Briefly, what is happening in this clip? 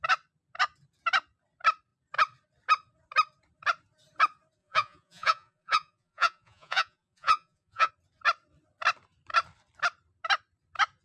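Green junglefowl calls played as a hunting lure.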